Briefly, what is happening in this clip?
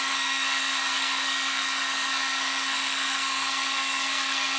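A few small clicks and taps.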